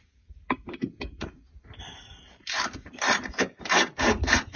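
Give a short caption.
Hand-tool work on the mounting hardware of a hood gas strut.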